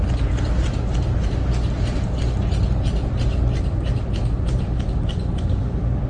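Grooming scissors snipping repeatedly through a dog's fur: a quick, irregular run of crisp snips, several a second, over a steady low hum.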